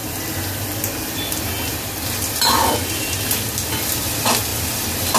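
Metal spoon stirring grated jaggery into ghee-roasted dry fruits in a metal pan over heat: a steady sizzle of the hot ghee, with the spoon knocking against the pan a few times. This is the jaggery being cooked into the sweet modak filling.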